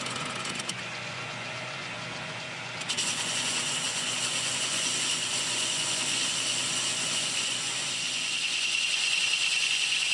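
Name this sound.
metal lathe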